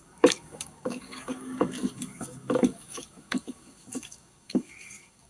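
Glue-and-borax slime being squeezed and kneaded by hand in a plastic bowl: irregular sticky clicks, pops and squelches that stop shortly before the end.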